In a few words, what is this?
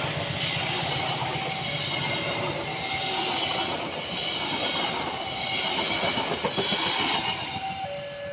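level crossing alarm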